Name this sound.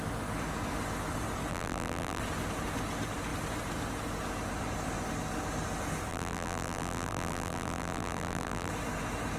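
concrete pump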